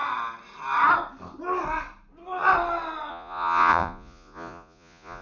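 A man's voice crying out and groaning in long, loud pitched cries as he acts out a werewolf transformation. The cries peak several times and die down to short, quieter grunts in the last second or two.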